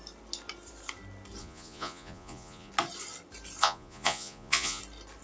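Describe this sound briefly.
Spatula stirring makhana (fox nuts) roasting in a pan.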